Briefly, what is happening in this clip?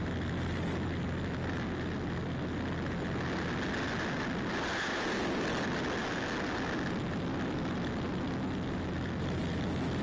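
Small propeller airplane's engine droning steadily in the cabin.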